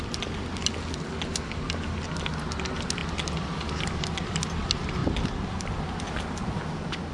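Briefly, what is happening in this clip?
Steady low hum of road traffic on a city street, with many small sharp clicks scattered throughout.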